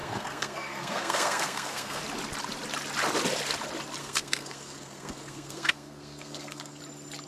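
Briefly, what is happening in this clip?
Water splashing and sloshing in bursts as someone wades and works a net trap in shallow, muddy river water. Under it runs the steady low hum of an idling boat engine.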